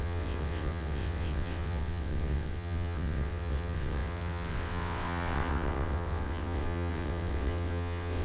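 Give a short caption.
Wind buffeting the GoPro Hero 8's microphone and tyre rumble from an e-bike on the move, with scattered rattling clicks and a faint steady whine.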